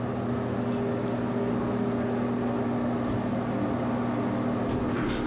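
Steady machine hum inside an elevator cab, with a short noise about five seconds in.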